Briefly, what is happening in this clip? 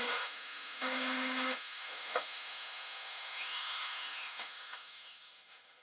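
Dremel rotary tool running at high speed against a plastic enclosure, grinding and sanding off the burrs around the cut-outs.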